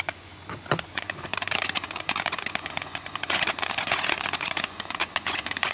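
Black Cat 'Monkeys in a Barrel' ground firework fountain crackling: a rapid, irregular stream of sharp pops from its sparking stars, sparse at first and growing denser and louder past the middle.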